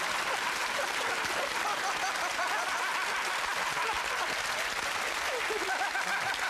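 Studio audience applauding, a steady wash of clapping with scattered laughter and voices through it.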